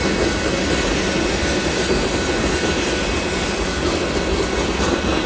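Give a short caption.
Loaded rock cars of a freight train rolling past at steady speed: a continuous rumble of wheels on rail, with steady high-pitched tones above it.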